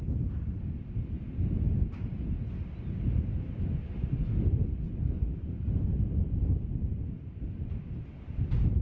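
Wind buffeting the microphone: a loud, gusting rumble that swells and eases, with a few brief clicks.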